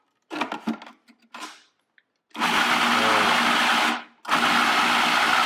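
Electric food processor motor blending pesto in two pulses: a run of about a second and a half, a brief stop, then a longer run.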